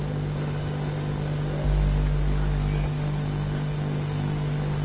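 Steady electrical mains hum with a faint hiss; a deeper low rumble joins about two seconds in and lasts about a second.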